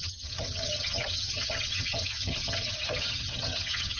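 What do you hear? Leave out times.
Red onion wedges sizzling in hot oil in a non-stick frying pan.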